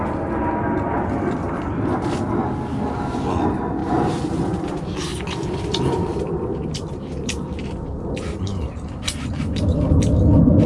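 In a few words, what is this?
rumble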